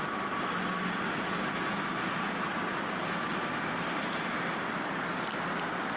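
Steady outdoor city background noise, a hum and hiss of distant traffic, with a faint high tone that fades out in the first couple of seconds and a few faint ticks near the end.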